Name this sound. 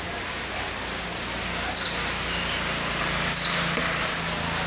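bird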